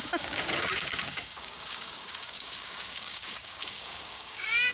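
Metal sled runners scraping over an icy road, a hiss with a few clicks that fades as the sled moves away. A few short high calls sound right at the start, and one short rising-and-falling call comes near the end.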